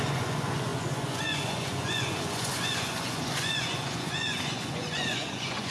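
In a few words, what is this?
baby monkey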